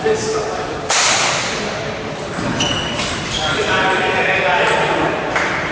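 A table tennis point: sharp hits of the ball on bats and table, with one loud, sharp crack about a second in that echoes through a large hall.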